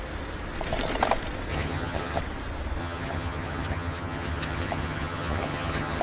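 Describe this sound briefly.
Bicycle rattling over cobblestones: irregular clatter and knocks from the bike's frame and fittings over a steady low rumble of the tyres.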